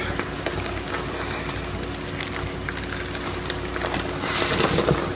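Light crackling and rustling of a plastic fish shipping bag being handled, loudest about four and a half to five seconds in, over a faint steady hum.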